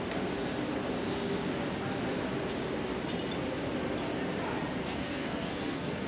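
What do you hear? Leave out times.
Busy shop ambience: steady background chatter of shoppers over a low hum.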